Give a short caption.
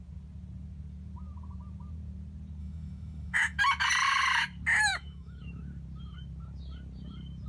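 Junglefowl rooster crowing.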